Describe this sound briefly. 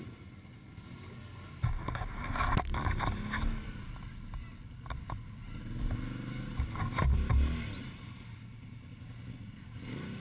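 Can-Am Outlander ATV engine revving again and again as the quad churns its wheels through a deep mud hole.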